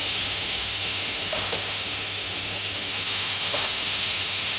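Fresh pappardelle sizzling in hot olive oil in a frying pan, a steady hiss with a low hum underneath and a couple of faint knocks.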